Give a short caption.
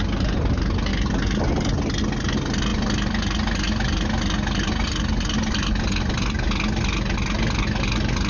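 Big-block V8 drag-car engine, unmuffled, being revved.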